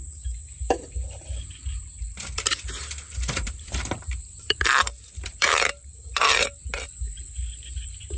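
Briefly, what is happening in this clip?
Utensils knocking and clinking against a bowl as a spicy salad is tossed and mixed.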